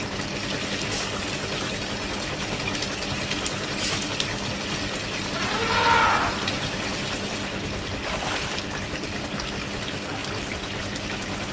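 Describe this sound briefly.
Steady trickle of water from a wall spout pouring into a small swimming pool.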